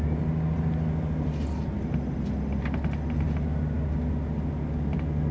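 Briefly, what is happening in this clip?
Scania L94UB city bus with ZF automatic gearbox driving, heard from inside the bus: the engine pulls with a steady note under load.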